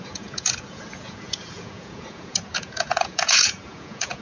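Small metal clicks and short scrapes of a screwdriver working the screw that holds a hair clipper's blade set. There is one click early, then a quick run of clicks from about halfway through.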